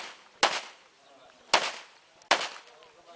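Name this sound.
pistol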